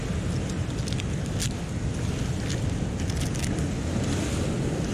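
Steady rumble of wind on the microphone and nearby surf, broken by several sharp clicks of mussel shells clacking together as clumps are pulled off the rock by gloved hands and dropped into a plastic bucket.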